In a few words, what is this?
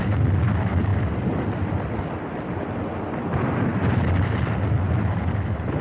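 rumble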